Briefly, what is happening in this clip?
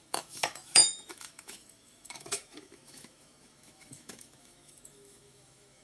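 Scattered clinks and clicks of a spoon against a metal tin of baby cereal and of plastic food containers being handled.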